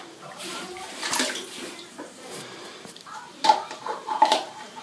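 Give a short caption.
Light splashing of shallow bath water and plastic stacking cups clicking and knocking together as a toddler plays with them in the tub; a string of short, fairly faint knocks and splashes.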